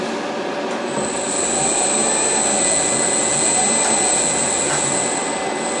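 Mirror-o-Matic mirror-polishing machine running, its pitch-faced tool working over the turning glass mirror with a steady grinding noise. About a second in a high, steady squeal sets in and holds, with a few faint clicks.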